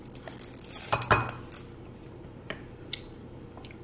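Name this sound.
spoons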